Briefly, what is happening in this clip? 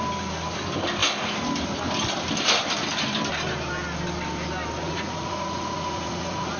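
Hydraulic excavator demolishing a concrete-and-brick house: the engine runs steadily while the bucket breaks and knocks down masonry.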